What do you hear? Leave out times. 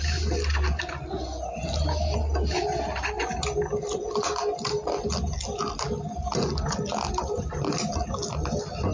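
Close-up chewing and wet mouth sounds of people eating rice and curry with their hands, with many small sharp clicks. A faint steady hum runs underneath.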